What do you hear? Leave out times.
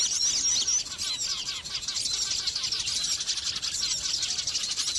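Bird-lure recording of Eurasian tree sparrows chattering noisily as if fighting, mixed with calls of other small birds.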